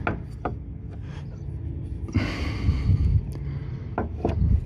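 Plastic roof rack cross bar mount being pressed and worked onto the roof rail: a few sharp clicks and knocks, two near the start and one about three and a half seconds in, with a rubbing scrape about halfway through as the foot settles into place.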